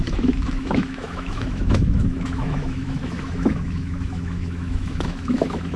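Boat motor running steadily with an even low hum, with a few light knocks scattered through.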